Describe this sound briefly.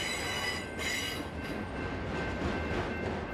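Freight train of autorack cars rolling past, wheels clacking steadily over the rail joints.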